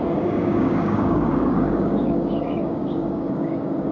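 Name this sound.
vehicle engine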